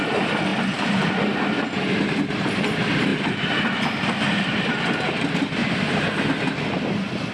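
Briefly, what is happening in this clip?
Passenger coaches rolling past close by: steel wheels clattering over the rail joints in a steady, loud clickety-clack.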